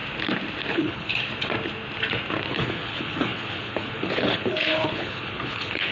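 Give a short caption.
Cardboard shipping box being handled and opened by hand, its flaps folded back: irregular crackles, taps and knocks of cardboard and paper.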